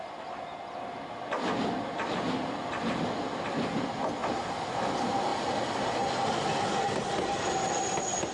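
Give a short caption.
Chikuho Electric Railway 2000-series electric car approaching and passing close by. A steady whine is heard as it nears.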